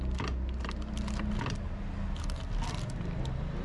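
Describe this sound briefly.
A steady low mechanical hum, like a running engine, with sharp metallic clinks and knocks over it.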